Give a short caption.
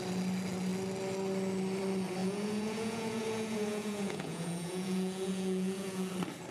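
Limited pro stock John Deere pulling tractor's diesel engine running hard at high revs under load, with a faint high whine over it. The pitch lifts slightly.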